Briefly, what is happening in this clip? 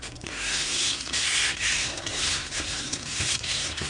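Palms rubbing over a sheet of damp paper laid on a cardboard collagraph plate, an irregular run of rustling, swishing strokes: hand-burnishing the paper down onto the plate to pull a print.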